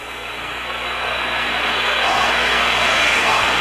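Large stadium crowd, a steady noise of many voices slowly growing louder, heard on an old television broadcast soundtrack with a thin steady high tone over it.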